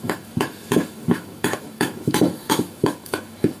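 A metal teaspoon stirring thick purée and rolled oats in a small glass bowl, clinking against the glass in a run of irregular clicks, about three a second.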